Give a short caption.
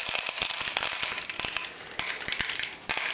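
Gravel trickling through a paper coffee-filter funnel into an empty plastic water bottle, the small stones rattling and clicking against the plastic.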